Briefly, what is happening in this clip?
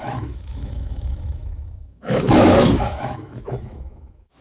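Recorded lion roaring, the MGM logo's 'Leo the Lion' roar.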